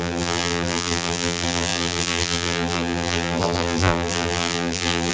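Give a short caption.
Kitchenware clinking and clattering now and then, dishes, pots and utensils being handled, over a steady background hum.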